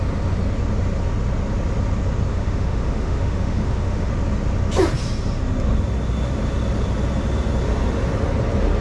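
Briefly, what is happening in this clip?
Semi-truck's diesel engine running steadily, heard from inside the cab as the truck moves slowly up to a booth.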